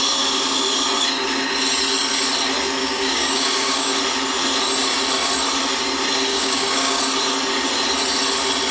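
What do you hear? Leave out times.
Electric grinder with a diamond wheel running steadily while a steel lathe thread-cutting tool bit is ground against it in spells.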